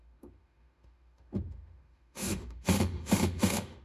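Cordless drill run in short trigger bursts against the cab's interior panel, putting a self-tapping screw into the sheet metal: one brief burst about one and a half seconds in, then a quick string of loud bursts until near the end.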